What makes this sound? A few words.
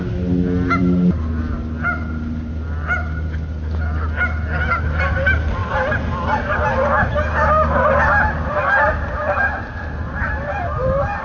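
goose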